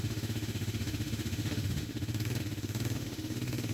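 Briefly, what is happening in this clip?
A small quad bike (ATV) engine running as it is ridden.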